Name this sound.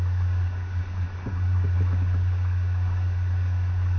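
hum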